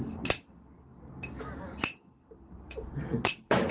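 Glass bottle being struck by hand, giving three sharp clinks about a second and a half apart. Near the end a louder rush of noise begins.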